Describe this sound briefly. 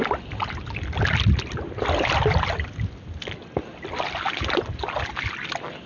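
Footsteps through shallow water on a wet rocky tidal flat, with light splashing and sloshing and scattered clicks.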